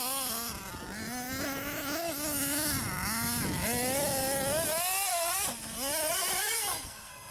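Hobao Hyper ST radio-controlled truggy's motor revving up and down over and over as it is driven, easing off briefly about four and a half seconds in and again near the end.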